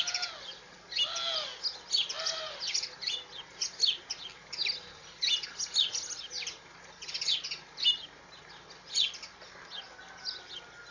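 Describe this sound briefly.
Small birds chirping rapidly and continually: a dense run of short, sharp, high chirps.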